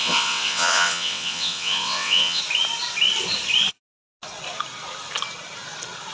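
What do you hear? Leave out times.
Potato pakoras deep-frying in hot oil in an iron kadai: a steady sizzle with crackles and pops.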